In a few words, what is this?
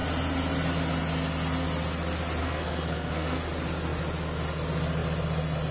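crane engine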